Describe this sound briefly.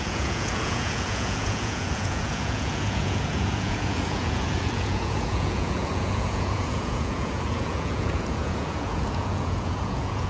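Road traffic in the rain.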